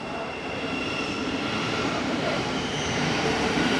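Thameslink Class 700 electric multiple unit pulling out of the platform: wheels rumbling on the rails under a faint electric whine, growing louder as the carriages pass.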